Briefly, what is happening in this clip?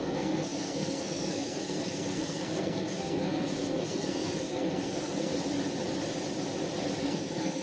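Gravity-feed spray gun spraying pure thinner in a steady hiss, fading the edge of the new clearcoat into the old paint, over the continuous drone of the air compressor feeding it. It starts abruptly and runs without a break.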